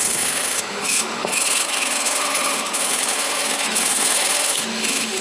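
Strip of sandpaper pulled back and forth, shoeshine-style, around a carved tupelo wood lure blank: a dry rasping hiss in quick strokes with short breaks.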